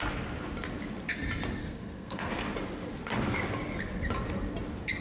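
Badminton rally: sharp racket strikes on a shuttlecock, roughly one a second, with players' footwork on the court floor.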